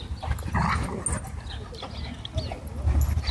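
A dog gives one short, loud vocal outburst about half a second in, with fainter dog sounds around it.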